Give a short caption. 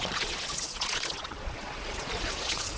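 Low wind rumble on the microphone.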